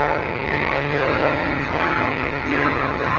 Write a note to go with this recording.
Walking through the site in protest, People and students occupied the Legislature Yuan（Occupied Parliament）